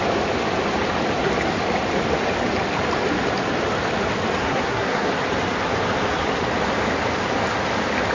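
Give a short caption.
Shallow rocky creek running over stones and small riffles: a steady, even rush of water close to the microphone.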